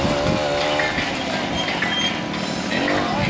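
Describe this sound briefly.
Mini quad engines buzzing, their pitch rising and falling as the quads speed up and ease off, with more than one quad at once.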